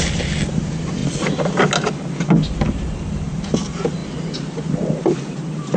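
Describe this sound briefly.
Irregular clicks, knocks and rattles of hand work on a lawn tractor, parts and tools being handled.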